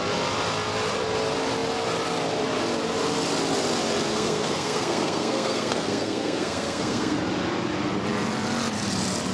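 Several dirt-track race cars running laps together, a steady loud blend of engines whose pitch rises and falls as they pass.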